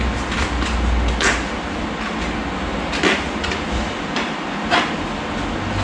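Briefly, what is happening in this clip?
A rubber inner tube and tyre being worked by hand into a bicycle wheel's rim.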